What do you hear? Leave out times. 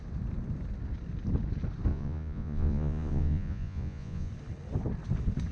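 Mountain bike ridden down a dirt singletrack: a steady rumble of wind buffeting the microphone, broken by frequent irregular knocks and rattles from the bike as it bumps over the trail.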